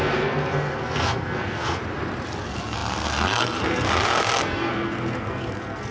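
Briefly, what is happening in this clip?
Monster truck's supercharged V8 engine revving hard in repeated bursts, its pitch rising with each throttle blip, over steady arena noise.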